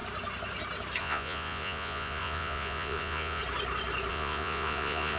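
Motorhome engine running at low speed as the vehicle approaches, a steady rumble growing gradually louder, with a sharp tick about a second in.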